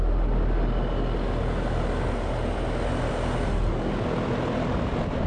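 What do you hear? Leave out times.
2013 Trane XB13 three-phase heat pump outdoor unit running in heat mode: a steady compressor hum under the rush of the spinning condenser fan. The unit is iced up, which the owner takes for the sign of a bad control board and/or sensor.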